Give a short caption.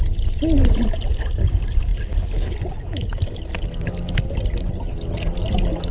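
Muffled underwater sloshing and bubbling of churned water, heard through a camera's waterproof housing, over a steady low rumble with scattered small clicks.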